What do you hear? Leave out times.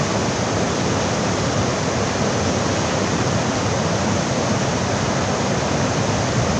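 River rapids: water flowing steadily over and around large boulders in an even, unbroken rush.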